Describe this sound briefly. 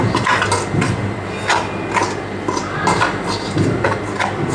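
Small wire whisk stirring a dry flour-and-spice mix in a stainless steel bowl: faint, irregular light ticks of the wires against the metal.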